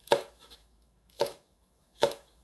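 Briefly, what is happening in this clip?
Kitchen knife slicing a red chili pepper into thin rounds on a cutting board.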